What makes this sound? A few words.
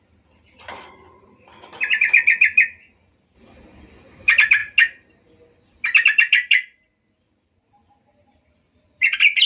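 bulbul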